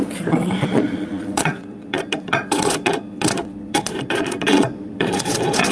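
Rewound microwave-oven transformer humming steadily under a dead short of its heavy secondary, with loud irregular crackling and snapping from about one and a half seconds in as a steel tool arcs against a steel bar and throws sparks.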